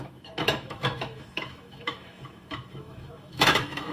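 Light clicks and knocks of dishes and utensils being handled in a kitchen, a few separate taps followed by a denser clatter about three and a half seconds in.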